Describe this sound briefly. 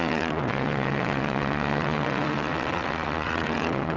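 Yamaha YZF-R15's single-cylinder four-stroke engine, fitted with a Daytona aftermarket racing exhaust, pulling hard under acceleration.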